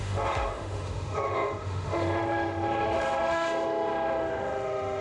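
CSX ES44AH diesel locomotive's multi-chime air horn sounding two short blasts and then one long held blast, warning at a road grade crossing. The locomotive's low engine rumble runs underneath, and the long blast ends abruptly.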